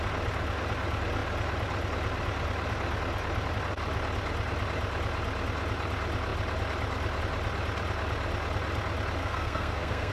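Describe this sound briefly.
Fire engine's heavy diesel engine idling steadily.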